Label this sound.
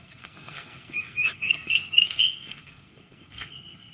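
cuckoo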